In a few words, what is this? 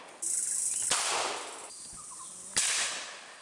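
gun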